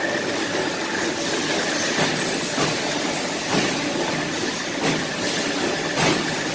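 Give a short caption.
Automatic paper plate forming machine line running: a steady mechanical hum of motors and conveyor belts with a faint high whine, broken by sharp clacks at irregular intervals.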